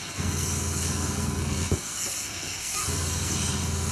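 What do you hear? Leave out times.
Iwata airbrush spraying paint.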